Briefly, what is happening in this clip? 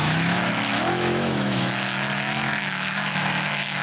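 Off-road racing buggies and a trophy truck driven hard on dirt tracks, engines revving up and down in pitch and sweeping past several times.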